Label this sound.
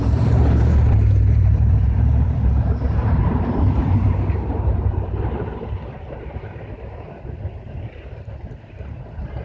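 horn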